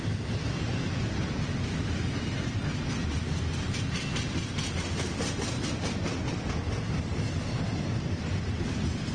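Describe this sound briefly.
Intermodal freight train rolling past: a steady rumble of double-stack container cars with the wheels clicking over rail joints.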